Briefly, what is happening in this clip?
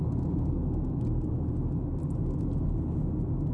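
A car on the move: a steady low rumble of engine and road noise, unchanging throughout.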